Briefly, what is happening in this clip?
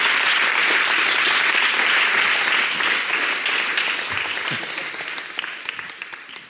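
Audience applauding.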